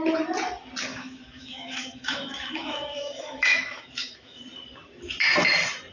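Light clinks and taps of plates and a small glass bowl as two people eat rice with their hands, mixing and scooping on their plates. The loudest clatter comes about three-quarters of the way through, as the bowl of dal is handled.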